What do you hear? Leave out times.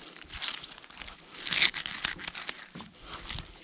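Wet nylon fishing net being pulled in over the metal bow of a boat. The mesh makes an irregular crackling rustle.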